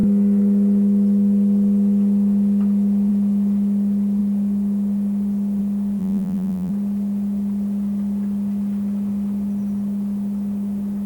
Autheuil, France - Autheuil - Église St-Avit
Autheuil (Eure-et-Loir)
Église St-Avit
Le Glas